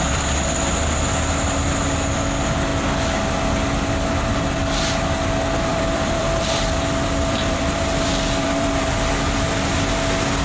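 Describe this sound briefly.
Diesel engines of an asphalt paver and the dump truck feeding it running steadily.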